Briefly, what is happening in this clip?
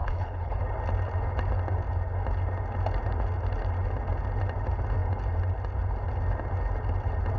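Steady rumble of wind and road vibration picked up by a handlebar-mounted GoPro Hero 4 on a bicycle rolling along a paved trail, with occasional sharp ticks from bumps in the path.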